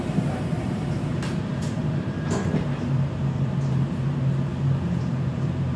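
Breda VLC tram running along the track, heard from inside the car: a steady rumble of wheels on rail with a low motor hum, and a few sharp clicks and rattles about one and a half to two and a half seconds in.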